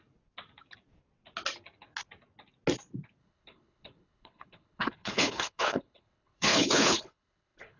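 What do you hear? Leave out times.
Computer keyboard typing: irregular key clicks of a sentence being typed, heard over a video-call microphone.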